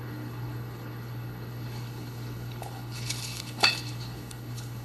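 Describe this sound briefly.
Occasional light clinks of dishes and utensils over a steady low hum.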